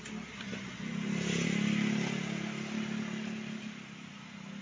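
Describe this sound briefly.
Honda Vario 125 single-cylinder engine, its valves just repaired to restore lost compression, being started with its valve cover off.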